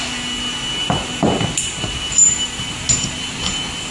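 Metal hydraulic hose fittings knocking and clinking against a hydraulic cylinder and workbench as the hose is handled and coupled: a few dull knocks about a second in, then light metallic taps and a brief ring. A steady faint hum runs underneath.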